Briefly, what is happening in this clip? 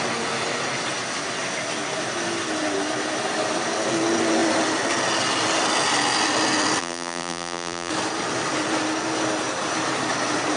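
Tri-ang OO-gauge model train running on sectional track: a steady running clatter of the small wheels on the rails, with a hum that wanders up and down in pitch.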